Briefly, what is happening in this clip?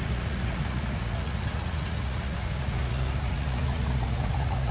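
1971 Corvette Stingray's 454 cubic-inch big-block V8 running at idle, a steady low rumble.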